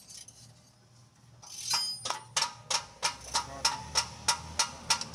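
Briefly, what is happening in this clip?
Hammer striking metal.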